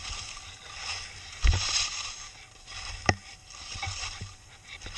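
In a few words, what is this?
skis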